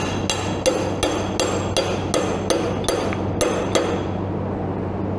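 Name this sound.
hammer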